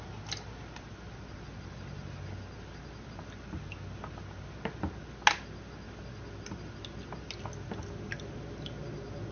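Green plastic gold pans being handled in a tub of water: faint scattered ticks, knocks and small wet sounds over a low steady hum, the sharpest knock about five seconds in.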